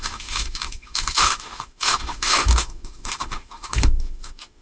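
Foil wrapper of a Donruss Optic basketball card pack crinkling and tearing open, in several irregular bursts with the loudest about four seconds in.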